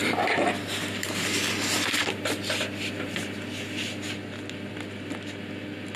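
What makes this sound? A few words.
pen writing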